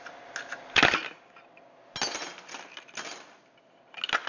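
Sharp clicks and knocks of a plastic bucket's wire bail handle being unhooked and knocking against the bucket. The loudest knock comes about a second in, with smaller clusters at about two, three and four seconds.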